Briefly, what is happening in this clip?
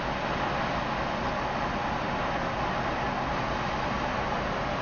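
A car ferry's engines and propeller wash running loud and steady while it manoeuvres in harbour: an even rumble and hiss with a few faint steady tones over it.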